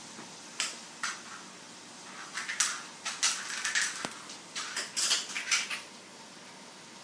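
Irregular light clicks and clattering scuffles of a hollow plastic egg and a cat's paws on a hardwood floor. They come thickest in a busy flurry in the middle, then stop about five and a half seconds in.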